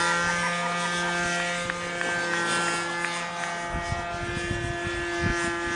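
Radio-controlled model airplane's motor and propeller droning overhead at a steady pitch. From about three and a half seconds in, a low irregular rumble comes in underneath.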